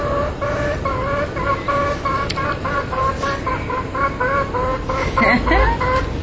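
Hen clucking: a steady run of short, evenly spaced calls, about three a second, with one louder call about five and a half seconds in.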